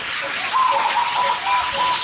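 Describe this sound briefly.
Birds calling.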